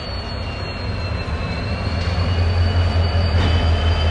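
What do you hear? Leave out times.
Diesel locomotive passing slowly at the head of a freight train.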